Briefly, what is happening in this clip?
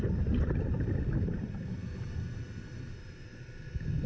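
Scuba diver breathing through a regulator underwater.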